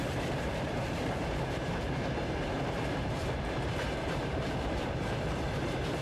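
Freight train of open gondola wagons rolling past close by: a loud, steady rumble with the clatter of wheels over the rail joints.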